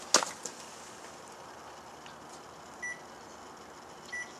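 Microwave oven keypad being used to set a five-minute cooking time: a sharp click about a third of a second in, then two short high beeps, about three seconds and just over four seconds in.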